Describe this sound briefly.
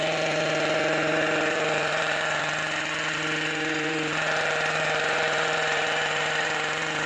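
A faint hiss of aerosol lubricant being sprayed onto a hedge trimmer blade.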